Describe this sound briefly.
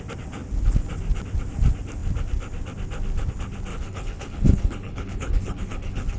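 Dog panting close to the microphone, rapid and regular, with several low thumps.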